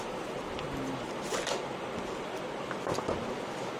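Cardboard phone box and plastic-wrapped phone being handled: a few sharp clicks and taps, one about one and a half seconds in and two close together near three seconds, over a steady faint hiss.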